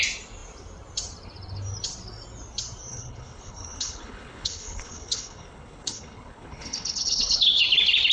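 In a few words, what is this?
bird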